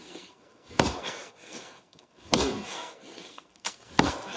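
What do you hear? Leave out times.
A fist repeatedly punching a tree trunk.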